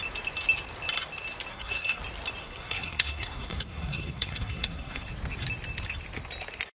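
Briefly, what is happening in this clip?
Trace chains and harness metal of Belgian draft horses clinking and jingling as they pull a chain-hitched harrow.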